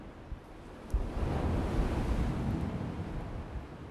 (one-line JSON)
{"title": "Ladder Bay Cave, Toroa Pont, North Shore, Auckland", "date": "2010-09-30 18:00:00", "description": "Field recording taken in a cave on Toroa Point.", "latitude": "-36.70", "longitude": "174.76", "timezone": "Pacific/Auckland"}